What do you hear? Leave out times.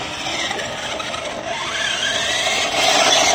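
Tyco Jack Knife radio-controlled truck's electric drive motor and gearbox whining as it drives on concrete.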